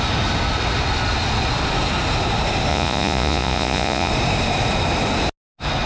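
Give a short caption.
F-35B jets' F135 turbofan engines running at low power on deck as one jet taxis, a steady loud rush with a high whine on top.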